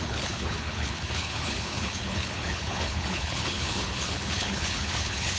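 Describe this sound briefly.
Freight cars of a mixed manifest train, covered hoppers and tank cars, rolling past close by: a steady low rumble with repeated wheel clicks over the rail joints.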